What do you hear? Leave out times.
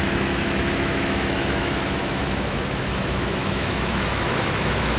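Road traffic: a steady motor-vehicle drone.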